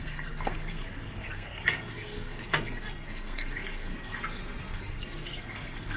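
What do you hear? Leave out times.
Scallion pancakes frying in oil on a large flat pan, a steady crackling sizzle.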